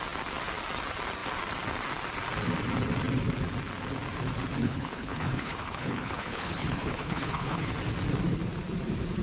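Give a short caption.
Heavy rain falling steadily on paving and vegetation.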